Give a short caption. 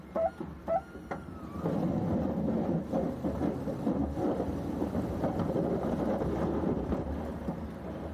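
Ford F-350 pickup driving while plowing snow: the engine runs with its pitch rising and falling as the truck speeds up and slows.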